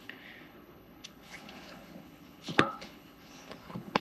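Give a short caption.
Wire brush scrubbing the metal cover plate of a raw water pump on a wooden board, cleaning off the old paper gasket.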